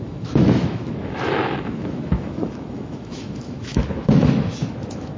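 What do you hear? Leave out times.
Aerial firework shells bursting about a quarter mile away: seven sharp booms, each trailing into a rolling rumble.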